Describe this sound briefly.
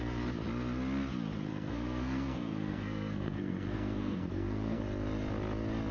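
Sand rail buggy engine running at speed across the dunes, its note fairly steady with slow wavering.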